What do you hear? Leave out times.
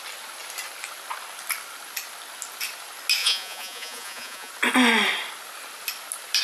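Small metal fork clicking and scraping on grilled oyster shells, with soft mouth and eating sounds between the clicks.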